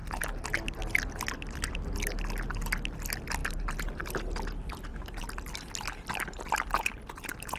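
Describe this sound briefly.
Corgi lapping milk from a small glass bowl: a quick, even run of wet tongue laps.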